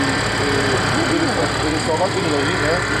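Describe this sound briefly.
Indistinct voices of people talking, over the steady hum of a car engine idling.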